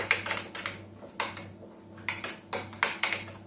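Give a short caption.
Spoon stirring a thick Greek-yogurt-and-mayonnaise dip in a small ceramic bowl, clinking and scraping against the bowl in quick runs of taps with short pauses between.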